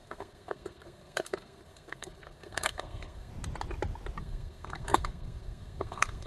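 Thin aluminium drink can crinkling and clicking as it is worked open with a knife to make a crawfish trap: irregular small clicks and crackles, with a few louder snaps about two and a half and four and a half seconds in.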